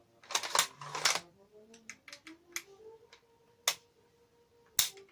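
Metal clicks and rasps from the bolt and safety of a deactivated Gewehr 98 rifle being worked by hand. There are two clattering slides in the first second and a half, then small scattered clicks, and two sharp clicks near the end.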